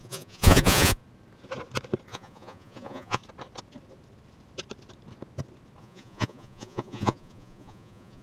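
Small plastic clicks, scrapes and taps as the battery compartment cover on a PowerFix Profi+ LED magnifier's plastic housing is opened and AA batteries are fitted into it. A louder scraping rustle comes about half a second in, followed by scattered clicks until near the end.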